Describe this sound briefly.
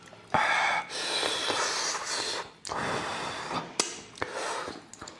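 Close-miked mukbang eating: wet chewing, slurping and lip-smacking as sauce-covered sheep's head meat is torn apart by hand and eaten, with noisy breaths between mouthfuls.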